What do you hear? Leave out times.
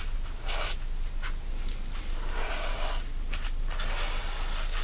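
Scratchy rubbing and rustling in irregular bursts as hands handle and press on a dead sawtail surgeonfish lying on a polystyrene foam board. A faint steady low hum runs underneath.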